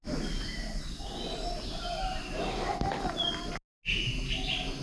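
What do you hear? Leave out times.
Rural outdoor ambience: birds chirping and a steady, high-pitched insect drone, over a low rumble.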